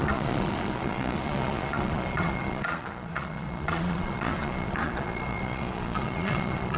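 Construction site noise: steady machinery hum with a string of sharp, irregular metal knocks from about one and a half seconds in, some ringing briefly.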